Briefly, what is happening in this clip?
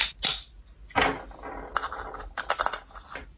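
Plastic parts of a small-engine carburetor being handled and taken apart by hand.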